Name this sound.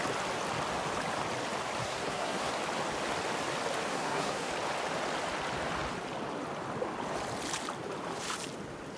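flowing water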